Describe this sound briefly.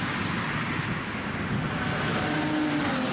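Road cars driving past at speed on a race track one after another, a continuous engine and tyre roar whose engine notes rise and fall as each car approaches and passes.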